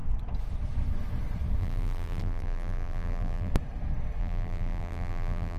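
Heavy truck's diesel engine and tyre noise heard inside the cab while driving, a steady low rumble. A single sharp click about three and a half seconds in.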